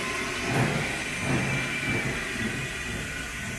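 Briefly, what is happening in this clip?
Czech 2-8-0 steam locomotive 434.2186 (ex-kkStB Class 170) moving off and rolling past, with steam hissing from its cylinders and its running gear and wheels working.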